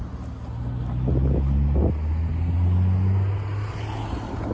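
Wind buffeting the microphone while a motor vehicle goes by. Its low engine hum swells for a few seconds and then fades, with a couple of light knocks in the middle.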